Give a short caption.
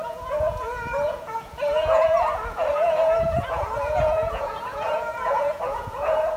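A pack of beagles baying together. Several long, pitched voices overlap and carry on without a break.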